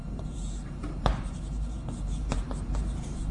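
Chalk writing on a blackboard: a series of short scratches and taps as strokes are drawn.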